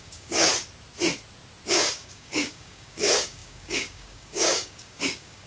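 Fast, rhythmic Kundalini yoga breathing in and out through the nose: short, light sniffing breaths alternating with slightly longer ones, about three every two seconds.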